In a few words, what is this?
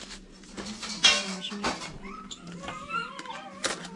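food handling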